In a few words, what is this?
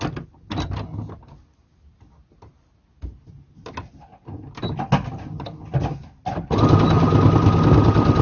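sewing machine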